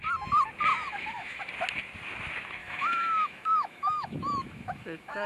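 White shepherd puppies whimpering and yipping, a string of short, high whines that bend up and down in pitch.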